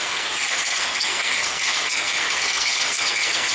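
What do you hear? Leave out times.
Forest birds chirping and calling, many short calls overlapping, over a faint steady hiss of woodland background.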